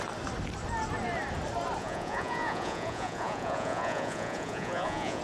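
Indistinct voices of several people talking in the open air, over a steady background of outdoor noise.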